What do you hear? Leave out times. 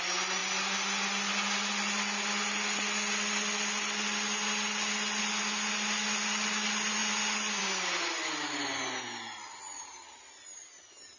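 Ingco RS3208 320-watt single-speed orbital sander, running without load.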